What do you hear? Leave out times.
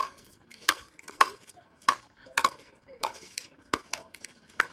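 Pickleball paddles hitting a plastic ball in quick rallies.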